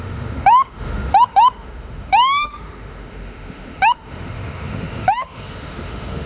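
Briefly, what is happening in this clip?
Ambulance siren.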